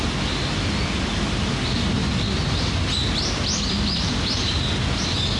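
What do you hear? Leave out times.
Steady low background noise with small birds chirping in short clusters.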